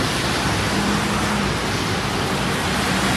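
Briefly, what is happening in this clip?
City street traffic noise from passing and idling vehicles, a steady wash of sound.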